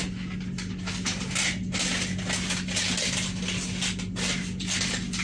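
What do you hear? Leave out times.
Paper rustling and light clicks as paper is handled and fed into an open heating stove.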